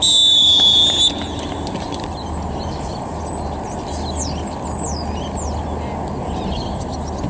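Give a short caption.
Referee's whistle.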